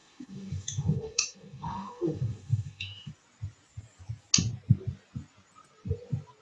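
Irregular clicks and soft low thumps from movement close to a video-call microphone, with sharp clicks about one and a half seconds in and again near five seconds.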